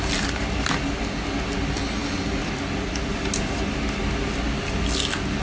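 Weeding hook picking and peeling small pieces of cut glitter heat transfer vinyl away from its clear carrier sheet: a few short, sharp scratches and crackles, about half a second in and again around the middle and later, over a steady low hum.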